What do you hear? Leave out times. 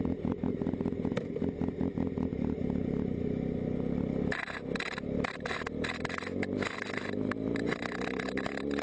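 Honda CB600F Hornet's inline-four engine, heard close to the rear wheel and exhaust.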